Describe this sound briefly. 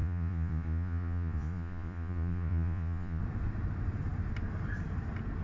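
City bus under way, heard from inside the cabin: a steady low engine and road rumble, with scattered small rattles and clicks.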